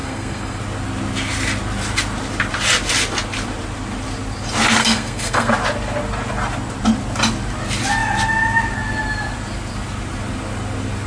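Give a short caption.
Rubber mallet knocking ceramic floor tiles down into a wet cement bed, in several bursts of quick taps with pauses between them.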